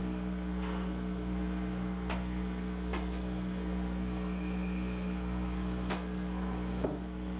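Steady low hum of several fixed tones under a constant hiss, with a few faint clicks scattered through it.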